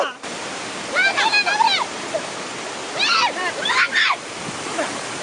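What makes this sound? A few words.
water splashing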